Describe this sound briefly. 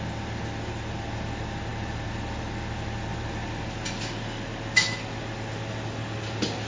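Metal ladle stirring chicken in a wok, scraping and clinking against the pan in sharp irregular knocks over a steady low hum, with a light sizzle of frying.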